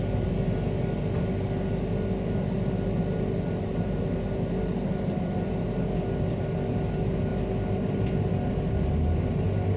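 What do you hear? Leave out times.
Interior of a Queensland Rail electric multiple unit standing at a platform: a steady electrical hum from the onboard equipment.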